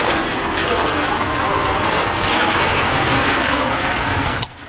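Miniature electric concrete mixer running: its small motor and gears turning the drum with loose contents churning inside, a dense steady rattle. About four and a half seconds in it is switched off with a click and the noise cuts off suddenly.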